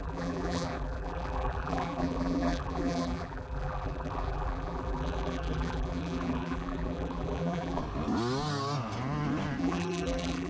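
Dirt bike engine revving up and down as the throttle is opened and shut on a twisty dirt trail, with a run of quick rising and falling revs near the end, over steady wind noise.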